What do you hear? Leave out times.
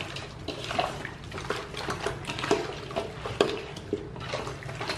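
Raw chicken pieces being mixed by hand in a wet marinade paste in an aluminium bowl: irregular wet squelching and slapping, with the meat knocking against the bowl.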